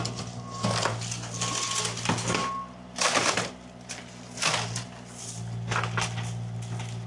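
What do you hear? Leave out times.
A machine's engine running steadily while wood cracks, splinters and crashes in repeated loud bursts, as of a wooden shed being broken down.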